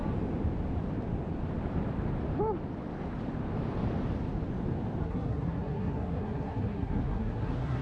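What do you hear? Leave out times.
Surf breaking and washing over a shallow reef and beach, a steady rush of water with wind buffeting the microphone.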